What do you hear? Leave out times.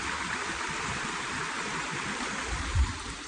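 Creek water rushing and splashing over a low rock ledge in a small cascade, a steady hiss.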